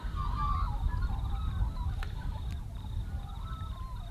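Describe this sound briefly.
Outdoor ambience: a low wind rumble on the microphone, with small birds chirping in the background.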